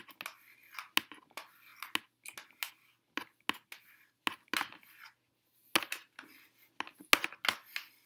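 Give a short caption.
A hairbrush and comb raked through long hair and a flat iron clamped and slid down it: irregular sharp clicks and clacks with scratchy rustling in between.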